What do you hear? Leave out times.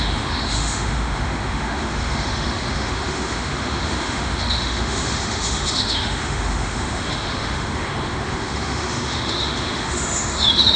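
Outdoor ambience: a steady low rumble with small birds chirping and calling throughout, in short, high notes.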